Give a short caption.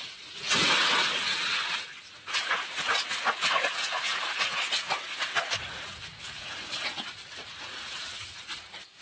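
Scratching and scraping in dry soil and grass.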